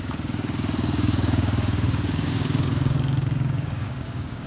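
Motorcycle engine running close by, growing louder about a second in and easing off near the end as it passes.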